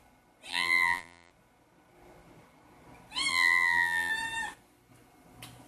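Kitten meowing for its breakfast: a short meow about half a second in, then a longer meow whose pitch falls slightly, lasting just over a second. Two quick sharp clicks come right at the start.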